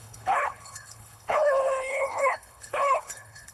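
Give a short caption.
Beagle barking on a rabbit's scent trail: a few single barks early on.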